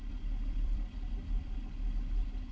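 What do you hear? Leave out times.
1995 BMW E36 M3's 3.0-litre straight-six through the stock twin-tip muffler, its insulation removed and the catalytic converter and resonator deleted. It is idling.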